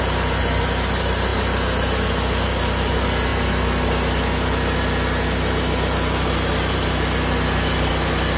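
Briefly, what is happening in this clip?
Gasoline engine of a portable bandsaw sawmill running steadily under load as the band blade saws lengthwise through an eastern white pine cant.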